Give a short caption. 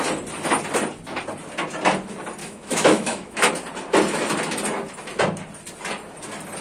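Cattle barn sounds: a dense, irregular run of clicks, knocks and rustles, with no let-up.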